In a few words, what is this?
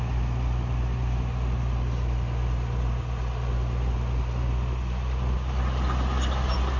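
heavy machinery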